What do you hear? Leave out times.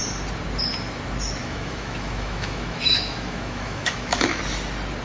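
Close-up eating sounds: wet chewing and lip smacks with small clicks.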